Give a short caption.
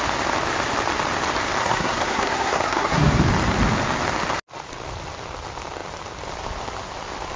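Steady rain falling on maize leaves and surrounding vegetation, an even hiss.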